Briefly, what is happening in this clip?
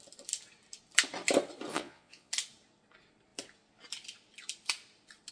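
Cooked snow crab leg shells being cracked and snapped apart by hand.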